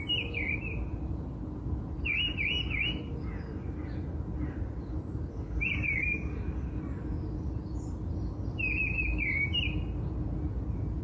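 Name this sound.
bird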